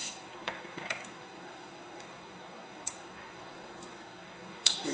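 A metal spoon clinking against a mixing bowl: a handful of separate light clinks, the sharpest right at the start and another pair near the end.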